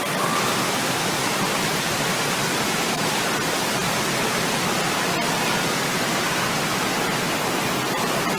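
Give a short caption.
Steady hiss of water jets spraying and splashing into a shallow pool.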